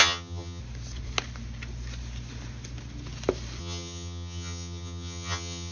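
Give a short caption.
Hands unfolding and handling a fabric shower curtain: faint rustling with scattered light clicks.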